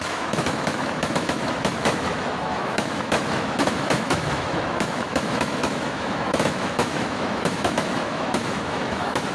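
Aerial fireworks going off in a dense barrage: continuous crackling with many sharp bangs, several a second, as shells burst overhead.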